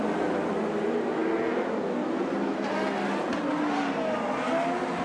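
Several Lightning Sprints mini sprint cars' engines running and revving together on a dirt speedway, a mix of engine notes rising and falling as the field circles for a restart.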